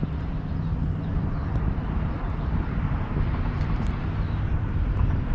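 A steady low hum under an even rushing noise, with a few faint clicks about four seconds in.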